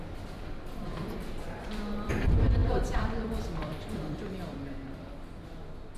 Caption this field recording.
In the hall, At the university